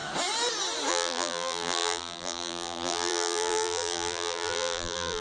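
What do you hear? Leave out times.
Several 1/8-scale nitro RC buggy engines (small two-stroke glow engines) revving up and down around the track, their pitches rising and falling over one another.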